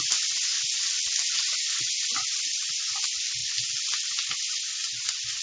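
Chopped onion sizzling steadily in olive oil in a non-stick frying pan as it browns, with a spatula scraping and knocking against the pan in quick, irregular stirring strokes.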